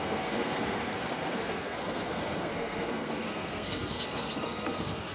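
ÖBB Cityjet electric multiple unit (Siemens Desiro ML) running out of the station, a steady rumble of wheels and traction motors that eases off slightly as it moves away. Short high chirps, about three a second, come in near the end.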